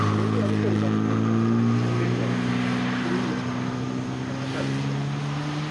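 Classic Mini's A-series four-cylinder engine running under load, its note shifting with the throttle. It is loudest in the first two seconds, then fades as the car moves away.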